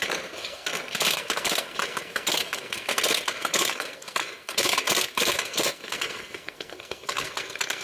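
WE G39 RAS gas-blowback airsoft rifle firing on full auto in repeated bursts of rapid clicking shots for about five seconds, then a shorter burst near the end.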